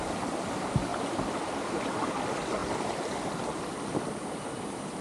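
A steady rushing hiss, with a faint tap about a second in.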